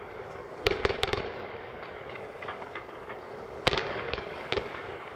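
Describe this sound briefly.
Aerial firework shells bursting.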